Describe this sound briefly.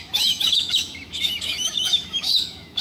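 Galahs calling.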